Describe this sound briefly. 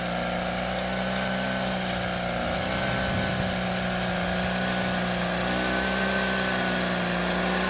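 Honda F190 walk-behind tiller's petrol engine running steadily at low speed.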